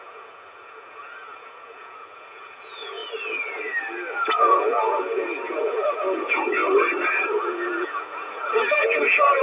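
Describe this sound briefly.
Voices of distant AM stations on the 11-metre CB band, heard through a CB radio's speaker, garbled and fading under static.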